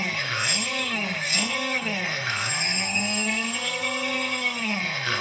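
Electric motor driven through the nRF24L01 joystick transmitter, sped up and slowed down about once a second with a rising and falling whine, then held at speed for a couple of seconds and wound down to a stop near the end.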